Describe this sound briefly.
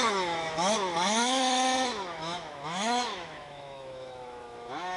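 Two-stroke petrol engine of a 1/5-scale RC buggy, with a reed-valve crankcase and tuned pipe, revving up and dropping back again and again as the throttle is worked around the track, heard from some distance.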